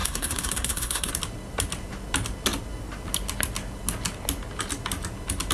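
Computer keyboard typing: a quick run of keystrokes, then scattered single key presses.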